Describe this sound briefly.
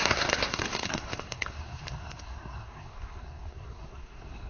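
Small Category 1 consumer firework going off.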